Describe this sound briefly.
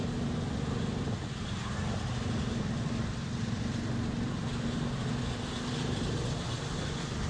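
Road traffic heard from a motorbike riding slowly among scooters and trucks.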